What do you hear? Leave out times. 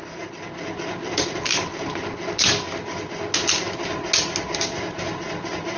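Whole cassava roots being handled in a plastic colander basket: irregular sharp knocks and clatters, about eight in all, as the roots bump against each other and the basket, over a faint steady hum.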